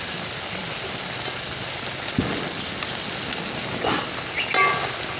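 Pieces of pork sizzling steadily in a wide metal pan, frying in the fat rendered from the meat itself, with a few light clicks and a soft thump as green chillies drop in. The sizzle gets louder just before the end.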